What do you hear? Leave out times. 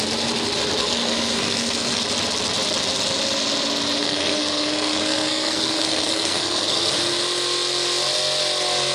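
Supercharged four-wheel-drive pulling truck's engine at high revs through a pull.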